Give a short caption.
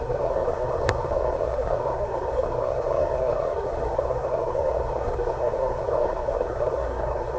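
Steady static hiss with a low hum and a constant high tone, the audio channel of an analog FPV video link.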